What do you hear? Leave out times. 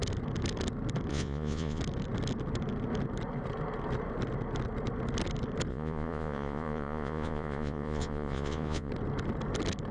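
Wind buffeting the microphone of a handlebar-mounted camera on a moving bicycle, a loud steady rumble mixed with tyre noise on asphalt and many small clicks and rattles.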